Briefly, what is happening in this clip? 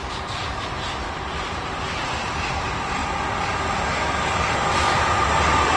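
Freight cars of two trains rolling by on adjacent tracks: a double-stack intermodal train overtaking a garbage train of loaded trash containers.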